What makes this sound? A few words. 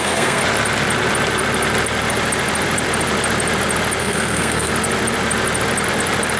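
car engine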